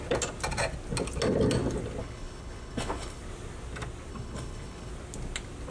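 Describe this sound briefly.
Scattered clicks and light knocks as metal tooling and a plastic block are handled on a small arbor press while a leather stamp is fitted into the ram.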